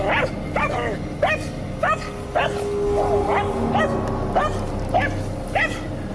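Dogs barking at a snake they are attacking, short sharp barks about two a second.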